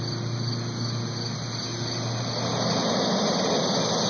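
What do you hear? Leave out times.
Insects chirping steadily outdoors in a rapid, even pulse.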